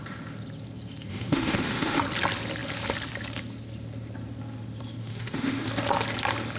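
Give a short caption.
Hands crushing and crumbling lumps of dry cement into a basin of water: repeated bursts of gritty crumbling, with pieces dropping and splashing and the water sloshing.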